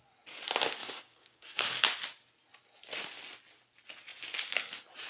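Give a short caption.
Bubble wrap crinkling and rustling in about half a dozen short bursts as a wooden snack board is pulled out of its plastic sleeve.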